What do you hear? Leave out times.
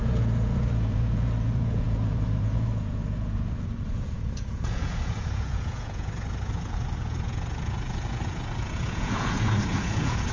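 Four-wheel-drive ute engines running at low revs as the vehicles crawl through a deep rutted off-road washout.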